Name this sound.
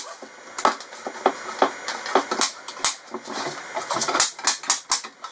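stapler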